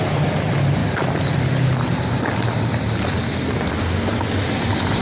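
Outdoor ambience: a steady low hum with an even background hiss, broken by a few sharp clicks, the clearest about half a second in and again about two seconds in.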